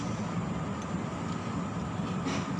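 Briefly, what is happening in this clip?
A steady low machine drone.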